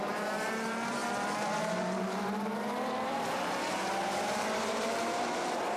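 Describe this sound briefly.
Several GT and sports-prototype race cars passing at speed, their engine notes overlapping without a break. The pitch climbs and drops back again and again as the cars accelerate up through the gears.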